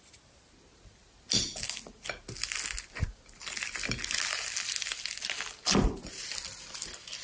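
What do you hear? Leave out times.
Fingers squeezing, stretching and pressing glossy slime mixed with foam beads, a steady stream of wet crackles, pops and squelches.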